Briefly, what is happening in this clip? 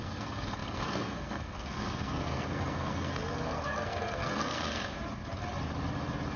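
Drag-race car engines idling and revving on the starting line, pitch rising and falling.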